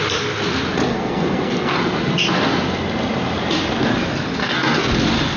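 Paper and cellophane wrapping of a bouquet of roses crinkling as it is handled, with irregular sharper crackles over a steady background noise.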